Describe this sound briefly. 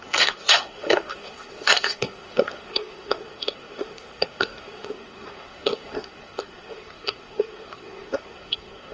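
Crunching and chewing of brittle flaky black chips.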